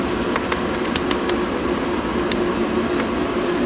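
A few light clicks and ticks as multimeter test leads and ballast wire ends are handled, over a steady mechanical drone with a constant hum.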